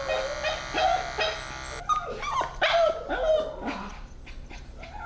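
Maltese–Shih Tzu mix dog crying out in repeated short, wavering whines and yelps, an anxious dog protesting while its paw pads are shaved, with electric pet clippers humming underneath.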